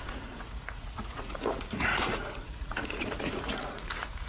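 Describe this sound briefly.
Irregular knocks, clinks and crunches of loose broken rock and scrap metal being stepped on and handled.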